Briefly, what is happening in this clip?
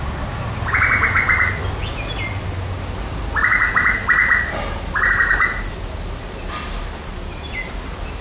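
Asian koel calling.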